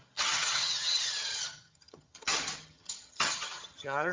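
A hand wrench working loose an 8 mm nut on a Yamaha Zuma 50F scooter engine: a spell of metal tool noise lasting about a second, then two short ones, until the nut gives near the end.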